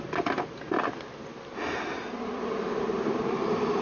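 A few quick cracks and knocks in the first second as hands work inside a smoked rock-crevice honeybee nest, then a faint steady buzz of disturbed bees that grows slowly louder.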